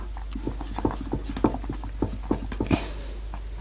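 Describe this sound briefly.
Spoon stirring thick, boiling soup in a saucepan: irregular soft wet plops and clicks of the spoon against the pan.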